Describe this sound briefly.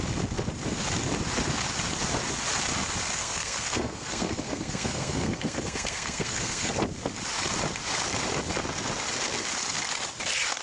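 Wind rushing over the microphone of a camera carried by a skier moving downhill, with the hiss and scrape of skis on packed snow. The noise is steady and dips briefly a couple of times.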